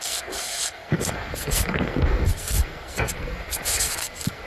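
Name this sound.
rustling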